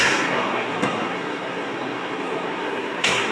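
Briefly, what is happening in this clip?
Sharp clicks of modular wall switches being pressed on a domestic-wiring trainer panel.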